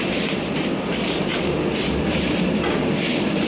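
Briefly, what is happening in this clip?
A goat chewing and tearing leaves off a leafy green branch.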